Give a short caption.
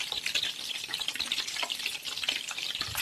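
Egg-and-milk-soaked bread slices frying in a pan of hot oil, the oil sizzling and crackling steadily.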